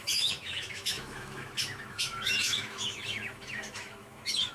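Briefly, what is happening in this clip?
Many small caged birds chirping and squawking on and off.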